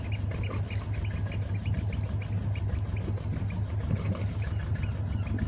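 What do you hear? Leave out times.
Volvo Penta MD7A two-cylinder marine diesel running steadily: a constant low hum with a fast, even clatter.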